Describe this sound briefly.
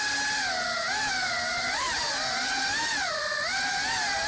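GEPRC CineLog35 cinewhoop's brushless motors and propellers whining.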